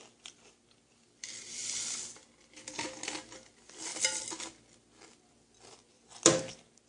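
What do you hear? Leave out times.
Pringles cheddar cheese potato crisps being crunched and chewed, with scattered crunching and rustling sounds.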